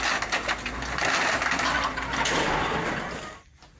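Scrapyard demolition shear crushing a car body: metal crunching and cracking with many sharp snaps, fading out near the end.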